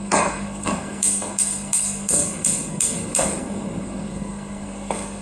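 A wooden spoon knocking against the side of a large metal pot of thick stew while stirring: about nine sharp knocks at roughly three a second, starting about half a second in and stopping before halfway.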